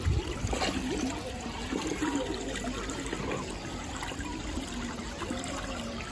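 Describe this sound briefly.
Water trickling and running steadily at a playground water-play area.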